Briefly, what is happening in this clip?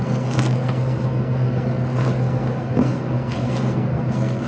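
Plastic cling wrap crinkling and tearing in short, scattered crackles as it is peeled off a sandwich, over a steady background hum. One sharp click late on.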